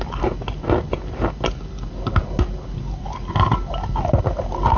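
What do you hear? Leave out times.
Edible clay being chewed close to the microphone: a dense, irregular run of wet crunches and mouth clicks as a mouthful is worked.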